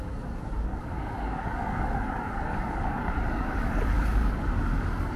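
Steady street noise of traffic running in the distance, with a low, uneven rumble underneath.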